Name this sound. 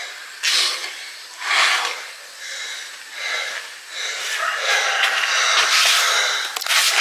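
breathing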